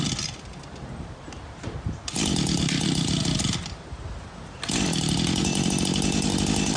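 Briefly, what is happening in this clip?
Echo two-stroke string trimmer being pull-started.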